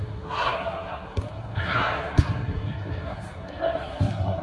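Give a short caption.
Indoor soccer in a large, echoing turf hall: the ball being kicked and bouncing with sharp knocks, and players shouting to each other.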